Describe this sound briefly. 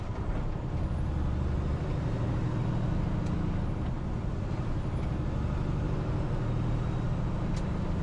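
Semi truck engine running, heard from inside the cab of a Peterbilt 579 while driving, its low drone swelling and easing as the 13-speed manual is shifted through the gears. A few sharp clicks stand out over it.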